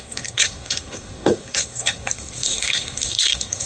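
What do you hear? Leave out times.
A cat chewing and gnawing a raw goose neck: quiet, irregular wet crunches and clicks of teeth on meat and bone.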